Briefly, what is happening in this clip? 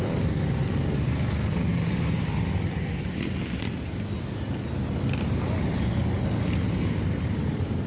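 A procession of cruiser motorcycles riding past in a steady stream, their engines making a continuous low rumble from many bikes at once. Late on, one engine sweeps up and down in pitch as it passes close.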